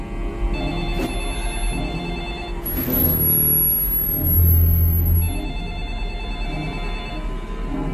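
Telephone ringing in bursts of about two seconds, twice. Between the rings a low drone swells, with a thin high whine over it.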